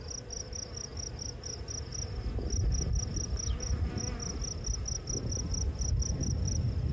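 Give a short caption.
Insects chirping: a steady high trill of rapid, even pulses.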